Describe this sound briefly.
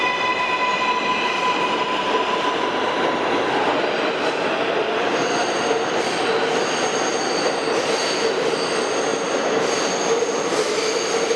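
New York City Subway R188 train pulling out of an underground station.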